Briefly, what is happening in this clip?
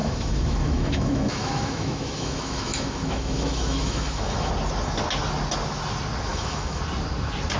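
Hands handling a CRT monitor's metal chassis and wiring: scattered sharp clicks and knocks of metal and plastic parts.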